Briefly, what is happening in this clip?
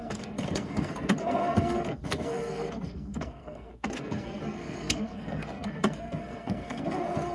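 A nine-year-old HP TouchSmart inkjet printer warming up and starting a print job. Short motor whines at a few different pitches come and go, mixed with repeated sharp clicks and knocks of its mechanism.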